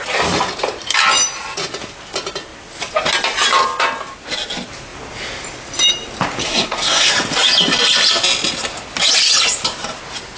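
Metal motorcycle parts clinking and knocking irregularly as the rear wheel is worked free of the swingarm, with scraping and rustling between the knocks and a sharp knock at the very end.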